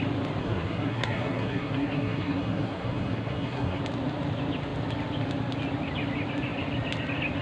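A swarm of wild honeybees buzzing as a steady hum, the bees stirred up by smoke and flying off their comb. A few sharp clicks stand out now and then.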